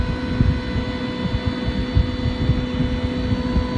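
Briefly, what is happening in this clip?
X-Carve CNC's stepper motors whining as the machine runs its homing cycle, driving the axes toward their limit switches.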